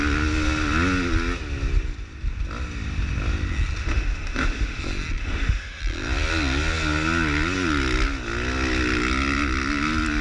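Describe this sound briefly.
450cc four-stroke motocross bike engine revving up and falling back again and again as the rider gets on and off the throttle.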